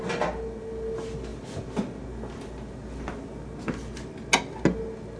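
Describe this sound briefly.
Scattered light clicks and a faint hum that comes and goes.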